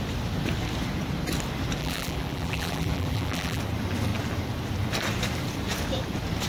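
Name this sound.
footsteps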